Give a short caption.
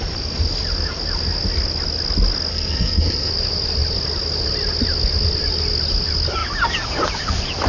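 Steady high-pitched drone of insects calling, over a low rumble.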